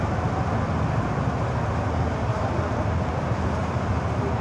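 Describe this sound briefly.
Steady street traffic noise with indistinct voices in the background.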